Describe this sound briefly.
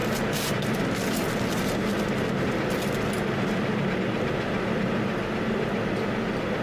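Plastic bag and foam fish trays crinkling and clicking as they are handled, over a steady low hum.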